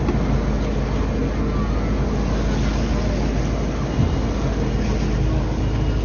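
Fishing boat's engine running steadily, a low even drone. There is a single low thump about four seconds in.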